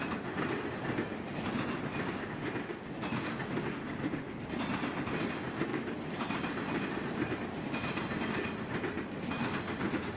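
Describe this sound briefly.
Freight train of enclosed autorack cars rolling steadily past, its wheels clicking over the rail joints in a regular rhythm.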